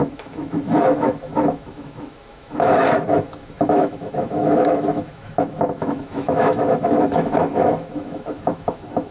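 Small screwdriver scraping and prying at a plastic housing part of a Hohem XG1 gimbal's bracket, plastic rubbing and scraping in irregular strokes with small clicks. The part is a snug fit held by snap tabs, not glue.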